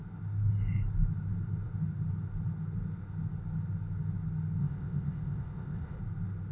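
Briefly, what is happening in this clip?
Low, steady road and engine rumble of a car driving on a snowy road, heard from inside the cabin.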